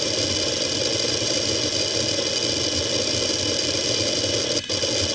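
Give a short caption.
Toshiba MK1401GRRB 15,000 rpm 2.5-inch SAS hard drive: its spindle spins with a steady high whine and fixed tones.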